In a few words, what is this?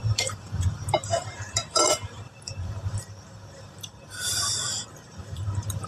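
cutlery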